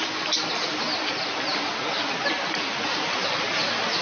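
Forest ambience: a steady rushing hiss with birds giving short, falling chirps over and over. Two sharp clicks stand out, one about half a second in and one a little past halfway.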